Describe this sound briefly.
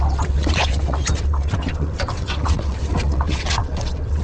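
Steady low drone of the sportfishing boat's engine, with scattered irregular clicks and knocks on top.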